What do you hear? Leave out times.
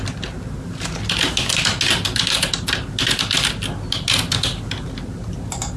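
Typing on a computer keyboard: scattered keystrokes.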